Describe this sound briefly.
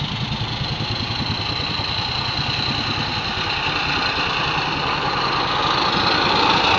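Small live-steam garden-railway locomotive running with its train, a fast even beat of exhaust and wheels on the track.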